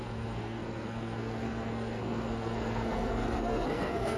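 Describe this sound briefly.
R160 subway train with Alstom propulsion pulling out and running past along the track. A steady motor hum comes first.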